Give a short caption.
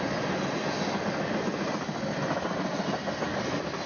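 Freight cars (gondolas and covered hoppers) rolling past close by, steel wheels rumbling and clicking over the rail joints.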